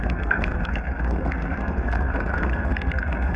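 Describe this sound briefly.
Ride noise from a mountain bike on a dirt and gravel trail: constant wind buffeting on the bike-mounted action camera's microphone, over tyres rolling and the bike rattling on the rough surface, with a steady stream of small clicks and knocks.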